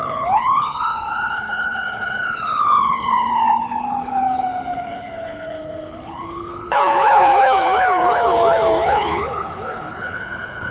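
Fire engine sirens wailing, several tones gliding slowly up and down over one another. About halfway a fast yelp cuts in for a couple of seconds, then the slow wail returns and fades toward the end.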